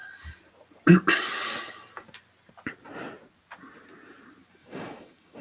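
A loud breath close to a headset microphone about a second in, with fainter breaths and soft clicks around it.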